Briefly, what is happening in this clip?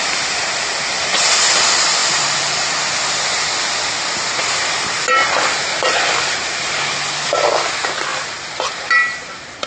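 Sprouted moth beans sizzling as they go into hot oil and masala in a metal pot and are stirred, with a metal spatula clicking against the pot now and then.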